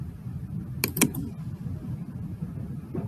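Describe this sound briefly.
Computer mouse clicks.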